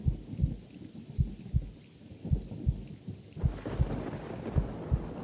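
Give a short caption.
Steady rain with thunder.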